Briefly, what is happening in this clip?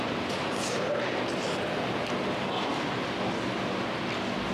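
A man chewing a mouthful of pizza, with a few faint mouth clicks, over steady, even background noise.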